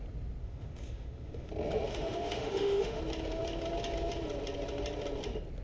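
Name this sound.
sewing machine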